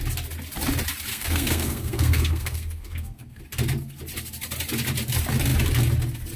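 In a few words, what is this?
pigeon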